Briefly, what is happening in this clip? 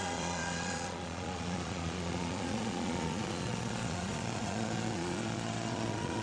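Classic Camaro drag car accelerating at full throttle.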